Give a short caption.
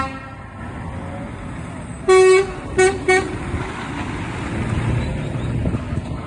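Scania trucks pulling away one after another, their diesel engines rising in pitch as they accelerate.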